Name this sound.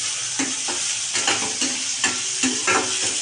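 frying onions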